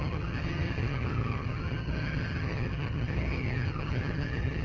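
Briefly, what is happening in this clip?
Triumph Tiger 900's three-cylinder engine running at low revs with a steady low rumble, pitch wavering a little, as the motorcycle is ridden slowly over slippery wet grass and rock.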